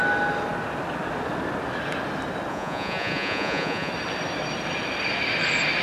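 Class 37 diesel locomotive with its English Electric V12 engine running as it moves off, a steady rumble, with a high-pitched wheel squeal coming in about three seconds in and growing slightly louder.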